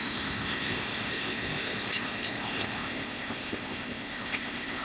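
A steady hiss with a low hum, with a few light clicks and taps as a hand handles drained rice in a plastic colander.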